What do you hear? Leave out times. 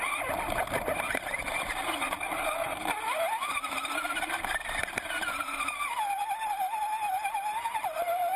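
Axial SCX-10 RC rock crawler's electric motor and gear drive on a 3S LiPo, whining loudly, its pitch rising and falling with the throttle, picked up by a camera mounted on the truck.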